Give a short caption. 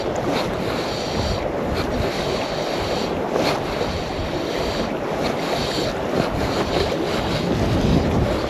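Gusty wind buffeting the microphone over choppy lake water lapping at the shore: a steady rushing noise that swells and eases.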